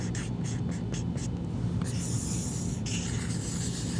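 Felt-tip marker writing on paper, faint: a few short strokes, then two longer scratchy strokes about halfway through as a wavy outline is drawn around the equation.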